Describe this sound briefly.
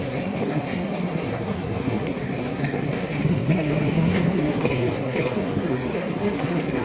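Rebuilt Bulleid Battle of Britain class steam locomotive 34052 pulling away.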